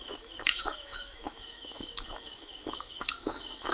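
Close eating sounds of fried masala fish being picked apart by hand on a plate and chewed: a handful of sharp clicks and small smacks. Behind them runs a steady high-pitched chirring of insects.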